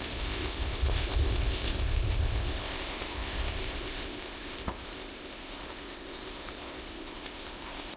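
Pork meatballs sizzling as they shallow-fry in hot oil in a nonstick frying pan: a steady, dense crackling hiss with a couple of faint clicks, cutting off suddenly near the end.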